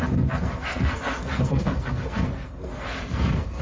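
A paper towel rubbing over the textured plastic side of a trash bin in quick, irregular wiping strokes.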